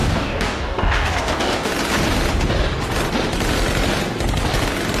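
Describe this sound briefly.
Rapid small-arms gunfire, many shots overlapping in a continuous volley.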